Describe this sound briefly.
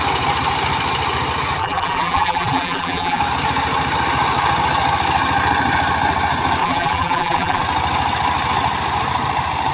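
Power tiller's 12-horsepower single-cylinder diesel engine running steadily under load while tilling a field.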